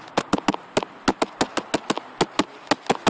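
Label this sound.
clicks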